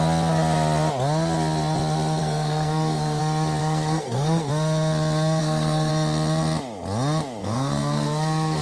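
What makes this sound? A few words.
chainsaw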